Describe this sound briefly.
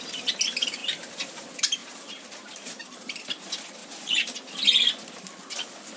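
Budgerigars flapping their wings as they fly about and land, with scattered short high chirps mixed in.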